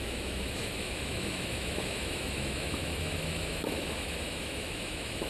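Tennis racket hitting the ball in a rally: two sharp pops, one right at the start and a louder one about four seconds later, from the near player's strokes, with fainter pops between them from the far end of the court. A steady hiss runs underneath.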